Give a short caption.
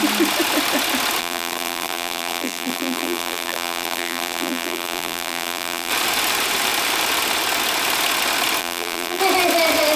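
Steady hiss with a few short, faint voice-like sounds gliding up and down in pitch.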